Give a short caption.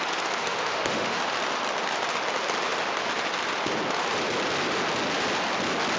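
A traca, a long string of firecrackers, going off in a dense, unbroken crackle of rapid bangs.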